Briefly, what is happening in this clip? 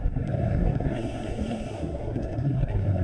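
Muffled underwater sound from a camera housing.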